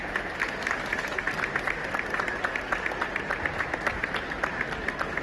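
Audience applauding: a small crowd clapping steadily, with individual hand claps heard distinctly.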